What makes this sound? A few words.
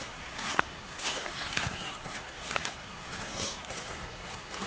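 footsteps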